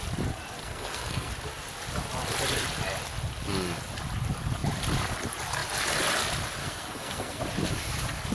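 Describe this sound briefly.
Wind buffeting the microphone over water lapping against a concrete seawall and a foam raft, a steady low rumble that swells and eases in gusts.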